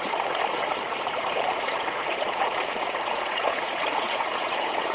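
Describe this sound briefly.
Small woodland stream pouring over a low step between stones, a steady, even rush of running water.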